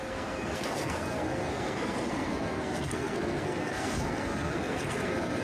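Steady rush of a river's current around a small inflatable pontoon boat, with a couple of faint knocks about half a second in and again near the middle.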